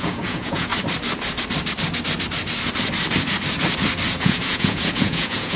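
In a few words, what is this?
sponge rubbing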